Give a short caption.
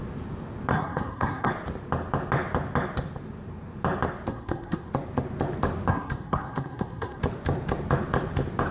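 Chef's knife slicing green onions on a wooden cutting board.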